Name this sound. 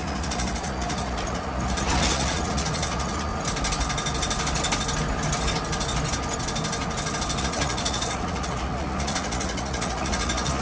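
bus engine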